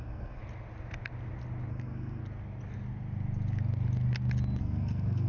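Lennox Elite Series heat pump outdoor unit running: a steady low hum that grows louder about three and a half seconds in, with a few faint clicks over it.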